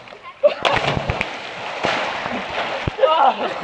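Two people plunging into a river: a heavy splash about a second in, then a couple of seconds of churning, rushing water, with voices calling out near the end.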